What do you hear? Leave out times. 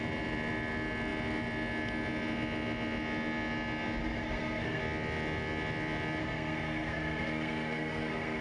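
Airbus A319 turbofan engines at takeoff power, heard from inside the cabin beside the wing: a loud, steady jet engine noise with several whining fan tones, carrying through lift-off and into the climb.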